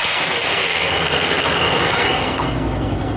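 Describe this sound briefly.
Handheld angle grinder grinding the surface of a truck suspension trunnion shaft spinning in a lathe, a loud steady grinding.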